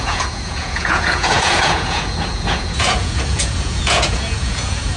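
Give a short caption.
Metal clanking and rattling from a car-hauler trailer's steel ramps and decks as a pickup is driven up onto it and the rack is worked with a steel bar.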